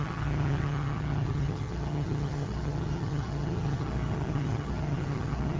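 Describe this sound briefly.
Homemade mini excavator's small engine running and driving its hydraulic pump while the boom, arm and bucket are worked.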